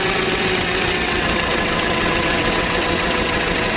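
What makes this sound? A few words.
forklift engine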